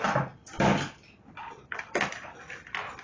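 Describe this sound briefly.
Irregular knocks, clatters and rustles of small objects being handled and rummaged through in a small wooden box on a desk.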